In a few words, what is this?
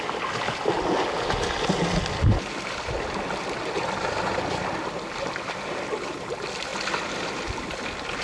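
ambient noise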